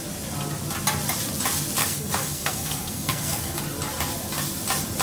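Food sizzling on a steel teppanyaki griddle, with a rapid run of sharp clicks and scrapes of metal spatulas against the hot plate from about half a second in until near the end.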